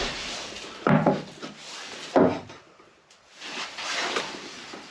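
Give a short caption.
Saw cutting the wooden roost legs to an angle: a run of irregular rasping strokes and knocks on wood.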